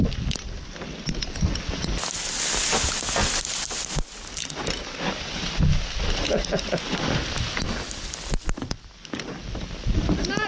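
Crunching and crackling of sleet-crusted snow underfoot: irregular sharp clicks over a low rumble, with a short laugh about six seconds in.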